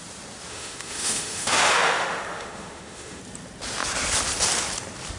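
Small ground fireworks going off. About one and a half seconds in comes a sudden loud hissing burst that fades over a second. About three and a half seconds in comes a second hissing burst with a few crackles.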